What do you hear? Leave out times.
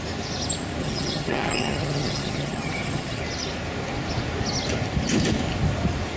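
Small birds chirping over a faint steady outdoor background.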